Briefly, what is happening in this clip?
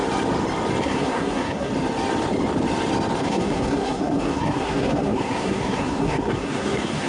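A 1995 Pursuit fishing boat's engine running steadily, with a constant rushing noise over it.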